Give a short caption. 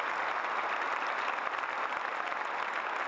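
An audience applauding.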